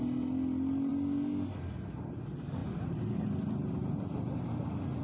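Small vehicle engine running while driving. The engine note drops off about one and a half seconds in, then picks up again, with road and wind noise underneath.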